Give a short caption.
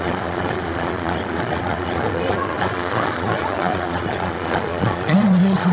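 Pulling tractor's engine running at idle while hooked to the sled, under a background of people talking.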